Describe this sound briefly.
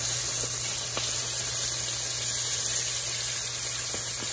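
Battered chicken drumsticks and wings deep-frying in hot vegetable oil just after going into the pan: a steady, vigorous sizzle with a few faint pops.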